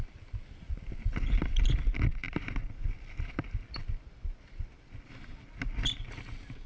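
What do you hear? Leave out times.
BMX bike riding on a concrete skatepark surface: uneven tyre rumble with knocks and rattles from the bike.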